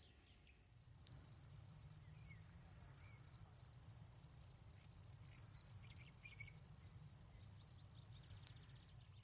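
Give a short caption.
Songbirds singing over one another in a dense chorus.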